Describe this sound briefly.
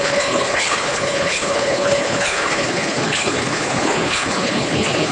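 Skew rolling machine line running.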